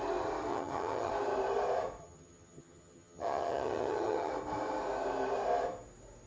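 CNC-converted milling machine's Y-axis drive motor and ball screw moving the table in two runs of about two and a half seconds each, with a pause of over a second between them, making a steady whine. The back-and-forth moves are a backlash and repeatability test of the new ball-screw conversion.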